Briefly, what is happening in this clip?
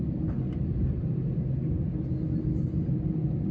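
Steady low rumble and hum inside the cabin of an Airbus A320 taxiing, its jet engines running at low power.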